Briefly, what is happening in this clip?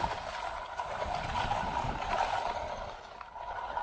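WLtoys 144001 RC buggy's electric motor and gear drivetrain whining steadily, mixed with rattling and crunching from the chassis running over rough grass and dry leaves, heard from a camera mounted on the car.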